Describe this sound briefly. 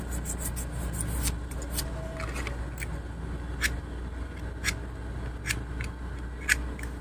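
Short, dry scrapes on a car starter motor's armature as it is worked by hand.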